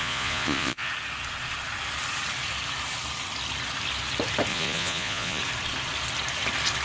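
Soy-based sauce bubbling and sizzling in a nonstick frying pan, thickening as potato-starch slurry is stirred in, with a few brief knocks.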